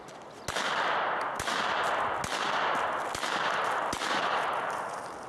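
Five shots from a North American Arms mini revolver in .22 Long Rifle, fired about one a second, each sharp crack followed by a long echo that fades off.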